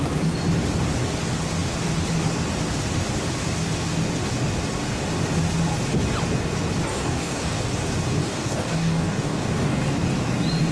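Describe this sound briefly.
Wohlenberg 137 paper-cutting line running: a loud, steady machine noise with a low hum that comes and goes.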